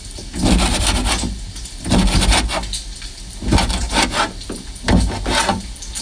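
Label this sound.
knife chopping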